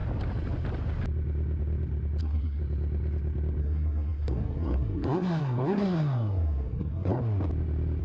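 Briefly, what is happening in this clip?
Motorcycle engines running at a steady low idle.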